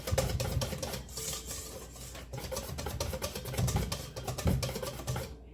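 Wire whisk beating batter in a stainless steel mixing bowl: a rapid, continuous stream of clicking, scraping strokes of the wires against the metal.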